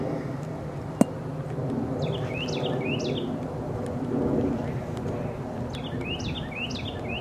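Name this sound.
bird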